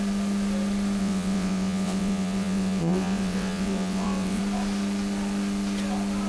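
A steady electrical hum: a low, constant tone with fainter overtones. A brief short sound breaks in about three seconds in.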